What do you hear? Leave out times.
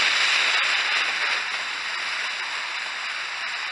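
Wind rushing past a ship's open deck with the hiss of a rough, whitecapped sea, a steady rush that swells and eases in gusts several times.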